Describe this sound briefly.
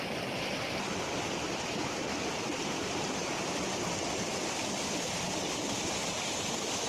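A shallow mountain stream running over rocks and small cascades between boulders: a steady rush of water.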